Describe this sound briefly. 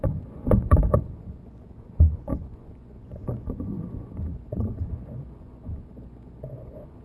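Muffled underwater knocks and thumps over a low rush of moving water.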